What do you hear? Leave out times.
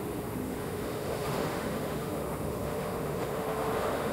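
Harbour ambience: wind rumbling on the microphone, with a steady engine hum from a vessel that fades in and out.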